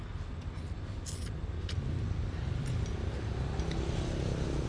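A road vehicle passing, its low engine rumble building from about two seconds in, with a few short clicks early on.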